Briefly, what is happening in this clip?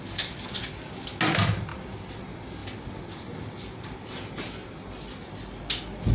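Scattered clicks and knocks from an electric hair clipper and tools being handled while the clipper is switched off.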